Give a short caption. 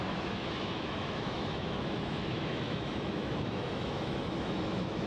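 Airbus A380-861's four Engine Alliance GP7200 turbofans running at low taxi power: a steady jet rumble and hiss.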